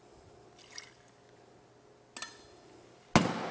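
A glass liqueur bottle and a metal jigger clinking and knocking on a glass tabletop while cherry liqueur is measured out for a cocktail. There is a faint clink about half a second in, then a sharp knock, then a louder knock near the end that rings briefly.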